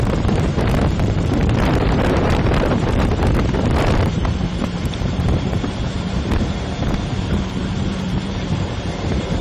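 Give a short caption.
Honda CB400 motorcycle riding at road speed, its engine note steady but shifting pitch a few times, under loud wind buffeting on the microphone.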